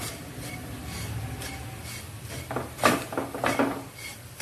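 Wooden spatula stirring and scraping dry, crumbly besan chutney in a nonstick kadai, with a few louder scrapes about three seconds in over a faint steady low hum.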